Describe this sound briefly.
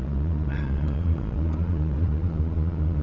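Steady low rumble of engine and road noise inside a vehicle's cabin while driving along a highway, with a few short high ticks scattered through it.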